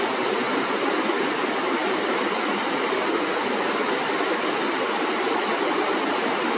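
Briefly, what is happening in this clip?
Shallow stream flowing steadily, a constant even rush of water with no change in level.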